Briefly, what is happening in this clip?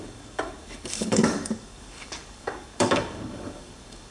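Handling noise as a plasma cutter's torch lead is fitted to the machine's front socket: scattered clicks, scrapes and rattles of the metal connector and cable, with a few louder knocks later on.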